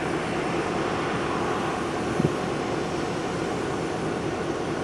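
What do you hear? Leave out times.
Diesel locomotive engine running steadily at a standstill, with road cars driving past over the crossing.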